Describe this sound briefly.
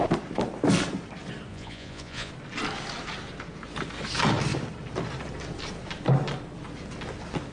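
Scattered knocks and thumps with a few footsteps, as a large wooden toy chest is opened and rummaged.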